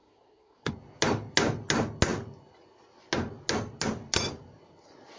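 Copper-faced hammer striking a steel socket to press a 1 mm steel blank down into the hole of a die held in a vice. About ten sharp metallic blows, mostly in two quick runs of four, with a single blow near the start and another near the end.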